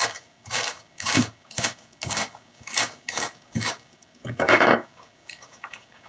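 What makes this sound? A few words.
carding brush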